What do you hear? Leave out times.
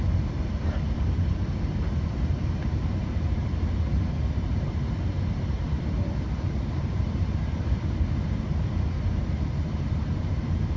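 Steady low rumble of Airbus A380-800 cabin noise at a window seat during the approach to landing: engine and airflow noise that holds an even level throughout.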